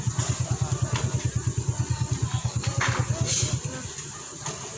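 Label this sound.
motorcycle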